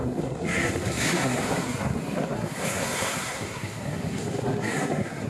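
Ocean surf washing onto a sandy shore, with wind buffeting the microphone.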